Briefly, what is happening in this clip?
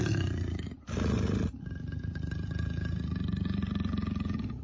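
Leopard giving a series of loud growls, about five separate ones.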